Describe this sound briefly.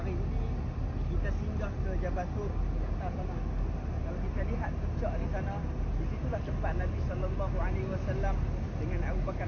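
Steady low rumble of a running vehicle under indistinct chatter of several voices.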